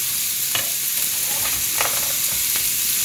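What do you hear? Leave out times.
Diced boiled potatoes sizzling in a non-stick pan as they are stirred with a spatula: a steady frying hiss with a few short scrapes of the spatula against the pan.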